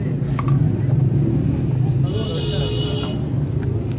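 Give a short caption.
Busy roadside ambience: several men talking around the stall over a steady low traffic rumble.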